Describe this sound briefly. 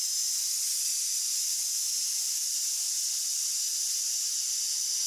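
Aluminium pressure cooker letting out its steam through the whistle vent with a loud, steady hiss as the pressure is released before opening.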